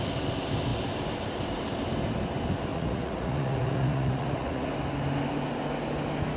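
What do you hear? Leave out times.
BR 628 diesel multiple unit pulling out.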